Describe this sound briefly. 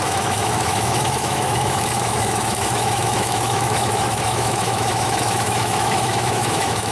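Two drag-race cars' engines running loudly at a steady idle while staged at the starting line.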